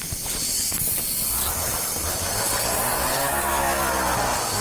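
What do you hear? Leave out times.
A distant chainsaw running.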